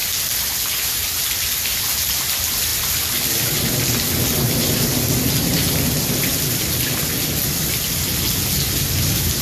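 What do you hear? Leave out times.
Thunderstorm: steady rain hiss with two rolls of thunder.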